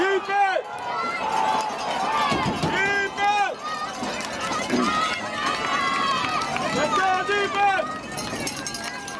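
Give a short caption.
Several people shouting and talking over one another: football players on the sideline and spectators.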